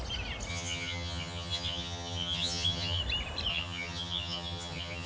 Soundscapes > Nature
A morning Recording at Gentleshaw Common, Staffordshire,.